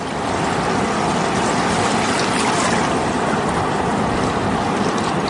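Steady sea ambience: a constant wash of water with some wind, fading in at the very start.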